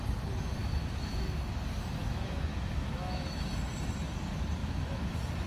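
Manifest freight train's cars rolling past in a steady rumble, with a faint high wheel squeal at times.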